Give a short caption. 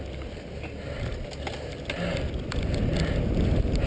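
Wind buffeting the microphone over the rumble and rattle of a cyclocross bike riding fast over bumpy grass and dirt.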